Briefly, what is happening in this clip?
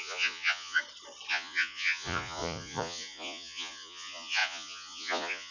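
Silver Sebright bantam chickens making short clucks and calls over a steady background hiss.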